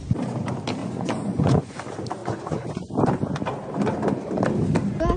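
Footsteps climbing hard outdoor stairs, an irregular run of sharp knocks, with a woman's short exclamation near the end.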